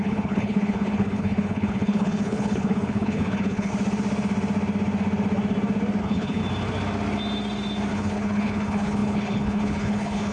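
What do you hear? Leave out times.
An engine idling steadily with a low, even hum.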